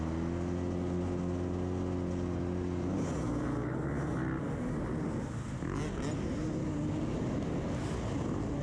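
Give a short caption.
A pack of enduro dirt bikes revving and accelerating together, their engines rising and falling in pitch with the throttle.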